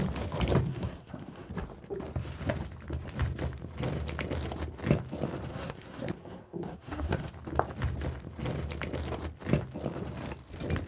Επαρ.Οδ. Τριαντάρου-Φαλατάδου, Τήνος, Ελλάδα - Debris of old aqueduct
Debris recording at the place of the old aqueduct by the the soundscape team of E.K.P.A. university for for KINONO Tinos Art Gathering.
Recording Equipment: Ζoom Η2Ν